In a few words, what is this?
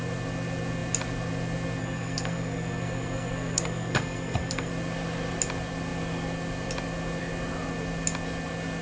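computer mouse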